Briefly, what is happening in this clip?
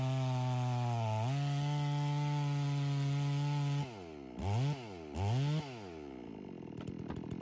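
Neotec NS-872 clone two-stroke chainsaw, a very basic saw with a cheap Chinese carburetor, revved in quick throttle blips.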